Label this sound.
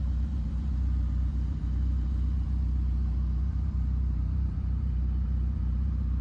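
car engine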